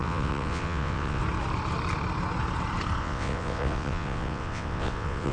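Steady low rumble of a vehicle running, with faint voices briefly in the background.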